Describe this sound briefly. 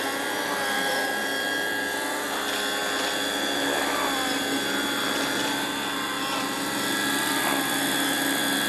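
Electric-powered RC scale model of a Piasecki H-21 tandem-rotor helicopter flying: a steady high whine from the electric drive with the whir of its two rotors, the pitch wavering now and then as it manoeuvres.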